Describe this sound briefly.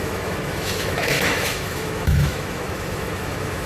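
Steady hiss of kitchen cooking noise from a pot of rice at a rolling boil beside a pot of frying mutton.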